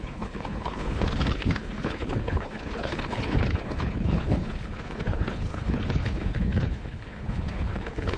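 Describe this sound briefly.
Mountain bike ridden fast down a rough dirt trail: continuous tyre rumble on the dirt with frequent knocks and rattles from the bike over bumps and roots, rising and falling in loudness.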